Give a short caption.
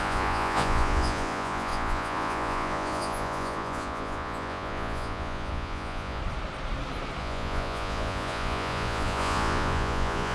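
City street traffic: cars and other motor vehicles running along the street in a continuous noisy wash, with scattered small clicks and knocks.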